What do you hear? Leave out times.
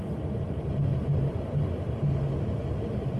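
Low, steady rumble of a car idling, heard from inside the stationary car, with an uneven throb in it.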